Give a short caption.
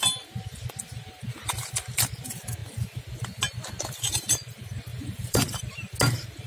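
Blade chopping through fish onto a wooden chopping block: sharp single chops at uneven intervals.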